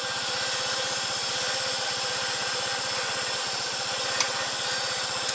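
Car engine idling steadily with a fast, even pulse. There is a single small click about four seconds in.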